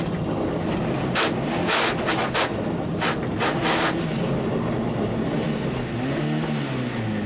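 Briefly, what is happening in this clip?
Rally car heard from inside the cabin.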